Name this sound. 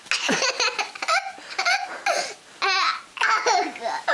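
child laughter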